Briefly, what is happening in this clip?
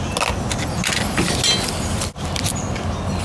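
Irregular crinkling, rustling and clicking of cardboard, paper and plastic packaging being handled and unpacked, with light metallic clinks: the pieces of a French combat ration's reheating kit, a matchbox, a folding metal stove and a blister pack of solid fuel tablets.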